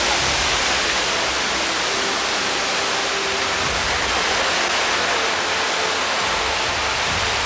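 A steady rushing noise with an uneven low rumble beneath it, much like running water or surf.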